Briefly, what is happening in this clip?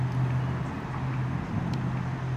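Street traffic.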